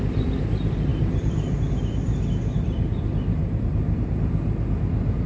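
Wind buffeting the microphone: a steady low rumble, with faint bird chirps in the first half.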